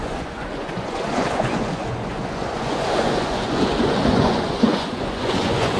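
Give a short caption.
Sea surf breaking and washing over rocks just below, with wind buffeting the microphone.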